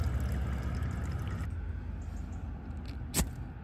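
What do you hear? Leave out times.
Steady hiss and hum of nearby road traffic.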